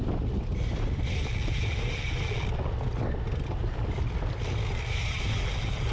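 Heavy wind rumble on the microphone of a cyclocross bike racing over the course. Two stretches of a higher hissing buzz, each about two seconds long, come in about a second in and again past four and a half seconds.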